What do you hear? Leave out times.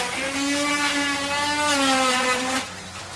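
A motor whining and revving, its pitch sliding down and up in three passes that start abruptly one after another; the longest pass dips, levels off.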